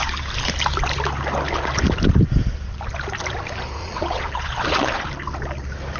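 Shallow water sloshing and splashing around the legs of someone wading across a flat, coming in irregular surges with the biggest splash about two and a half seconds in, over a steady low rumble.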